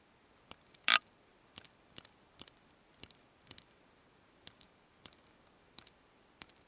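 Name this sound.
hole punch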